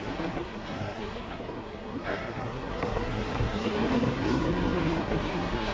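Sea waves washing with wind buffeting the microphone, swelling a little about three to five seconds in.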